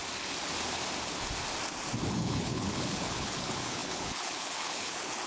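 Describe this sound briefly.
Steady rain falling.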